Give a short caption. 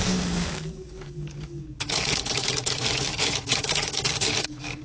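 Soundtrack with a low, wavering drone.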